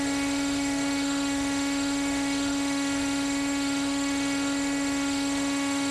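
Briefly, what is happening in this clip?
AXN RC plane's electric motor and propeller, heard from the onboard camera.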